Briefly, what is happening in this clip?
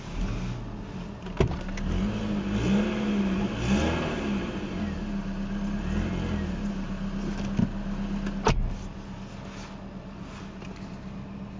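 BMW 3 Series (E46) engine idling, heard inside the cabin as a steady hum.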